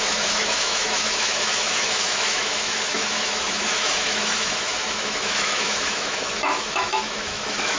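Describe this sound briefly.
Garlic paste sizzling as it fries in hot oil in a metal wok, with a metal spatula stirring and scraping the pan.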